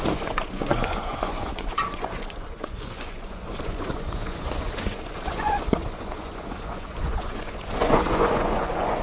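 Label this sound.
mountain bike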